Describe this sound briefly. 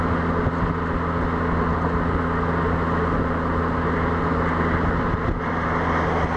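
Fiat Abarth 595's 1.4-litre turbocharged four-cylinder exhaust note at a steady motorway cruise, picked up right beside the tailpipes, with wind noise on the microphone.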